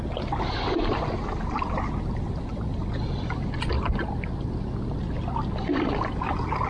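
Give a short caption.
Shallow sea water lapping and trickling among shore rocks.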